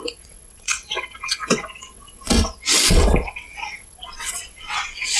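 Close-miked chewing and wet mouth sounds of someone eating saucy cheese ravioli, with scattered small clicks. A sharp knock about two seconds in is the loudest sound, followed by a brief rustle.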